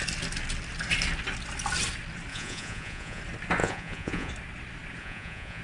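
Chopped cabbage, carrots and green beans tipped from a bowl into a pot of curry: rustling and soft wet splashes, with a few sharper clatters about one and a half and three and a half seconds in, over a low steady hum.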